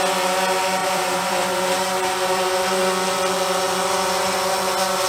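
DJI Phantom 3 Professional quadcopter hovering low, its four spinning propellers giving a steady, even-pitched buzz. The drone sits close to the ground, unsteady in its own prop wash.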